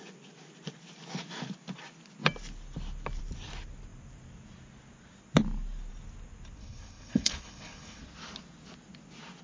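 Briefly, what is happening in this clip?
Irregular metallic clicks, taps and a few sharper knocks of hand tools and fixings as a mechanic works on bolts around a BMW 330d's gearbox during a clutch job, with low rumbling bumps of handling noise in between.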